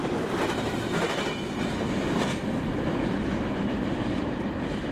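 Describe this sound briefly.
Freight train cars rolling past at speed.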